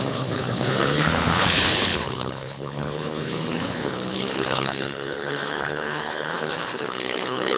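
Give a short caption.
Two tuned single-cylinder four-stroke underbone motorcycles drag racing, a Honda XRM125 with a 57 mm bore and racing cam against a 56 mm big-valve bike, their engines revving hard with the pitch climbing and dropping back at each gear change. The sound jumps abruptly between runs.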